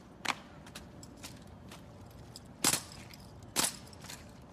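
Sharp slaps of hands striking drill rifles as a marching squad works through a silent rifle routine. There is one lighter crack about half a second in, then two loud ones a little under a second apart near the three-second mark, over a low steady background.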